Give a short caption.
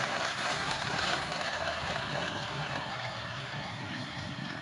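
LGB G-scale Mallet model locomotive and coaches running on a garden railway: a steady low hum.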